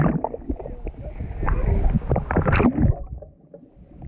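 Muffled splashes and rushing bubbles of people plunging into the sea, heard through a waterproof action camera at and under the surface: three surges of water noise, the loudest about two and a half seconds in.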